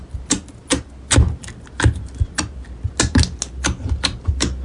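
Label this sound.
slime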